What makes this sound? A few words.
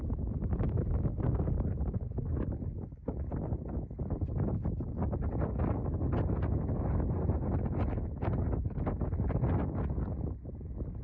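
wind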